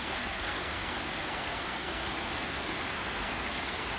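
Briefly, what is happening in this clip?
Waterfall pouring into its plunge pool: a steady, unbroken rush of falling water.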